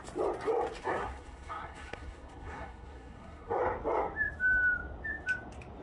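Great Dane barking in short bursts, a cluster about half a second in and another about three and a half seconds in, followed by a brief thin high tone.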